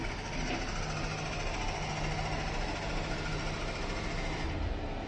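CNC vertical mill's Z axis driving the spindle head, with a drill chucked, down toward the tool setter for an automatic tool-length touch-off. It makes a steady mechanical whir whose higher part drops away near the end.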